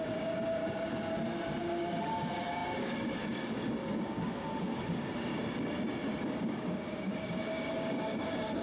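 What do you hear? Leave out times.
ETR 470 Pendolino tilting electric train pulling out of a station and passing close by, its wheels running over the rails with wavering squeal tones.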